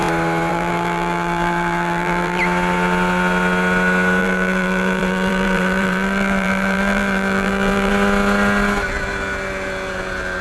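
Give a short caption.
Yamaha RD400's air-cooled two-stroke twin heard from the rider's seat on the move.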